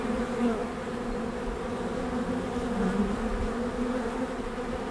Soundscapes > Nature
In the bee box2- swarm of bees stereo
Very close to the beehive... Only got one stitch :-) "sum, sum, sum" Some birds in the background.